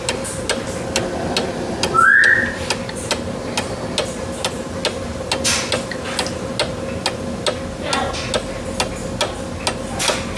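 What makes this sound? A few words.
cuckoo clock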